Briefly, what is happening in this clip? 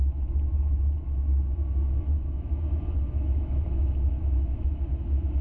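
Audi RS7 Performance's twin-turbo V8 at full throttle at very high speed, heard inside the cabin: a loud, steady low rumble of engine, tyre and wind noise. Faint engine tones rise slowly as it pulls through the top gears toward 300 km/h.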